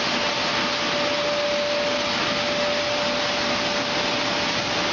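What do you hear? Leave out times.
Raisin processing line machinery running: a steady rushing mechanical noise, as of blowers and vibrating feeders, with one steady tone running through it.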